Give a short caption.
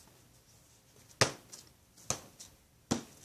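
Sharp taps and knocks on a plastic-wrapped craft cutting mat, made while handling a squeeze bottle of paint.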